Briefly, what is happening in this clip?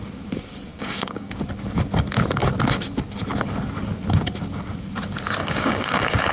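Thin plastic packaging bag crinkling and tearing as it is cut and pulled open, with sharp clicks.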